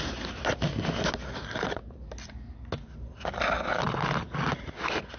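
Irregular scraping, rubbing and knocking of a phone being handled and moved about, with skin and fabric brushing close to its microphone.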